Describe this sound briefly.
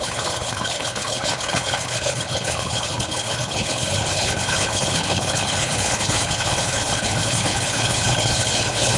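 Fox-body Mustang's swapped 3.7 L Cyclone V6 idling steadily as the car backs off a trailer.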